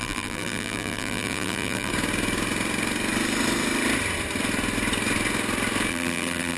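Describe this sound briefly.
Honda sport quad's single-cylinder four-stroke engine idling with a fast, even pulse.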